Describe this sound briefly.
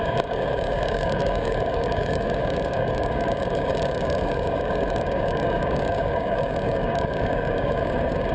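Steady wind and road noise on a bicycle-mounted action camera riding along a paved lane, with one short jolt late on.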